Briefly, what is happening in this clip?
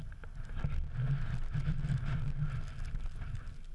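Wind buffeting the microphone of a pole-held action camera, a steady low rumble, with irregular crunches and knocks from footsteps and trekking poles in snow.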